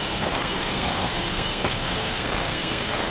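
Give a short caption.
Coote 72-inch belt grinder running with no work on the belt: a steady hiss-like whir with a faint high tone.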